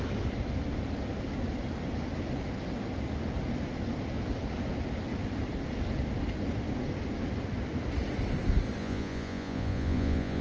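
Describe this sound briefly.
Steady rushing of a fast-flowing river.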